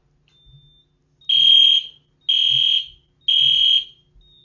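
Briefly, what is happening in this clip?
Fire alarm sounder going into alarm: a fainter high beep.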